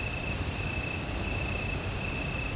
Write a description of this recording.
Ambiente nocturno en el campo de Vilanova.